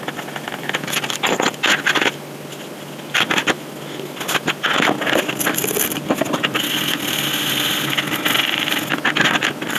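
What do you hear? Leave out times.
A small brush scrubbing the plastic parts of a disassembled cordless drill, a scratchy hiss that comes and goes, with many light clicks and knocks as the parts are handled and set down on a plastic tray.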